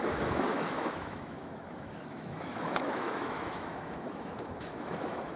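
Small waves washing up a pebbly shore, swelling and falling back, with wind buffeting the microphone. A few sharp clicks come through, the loudest about two and a half seconds in.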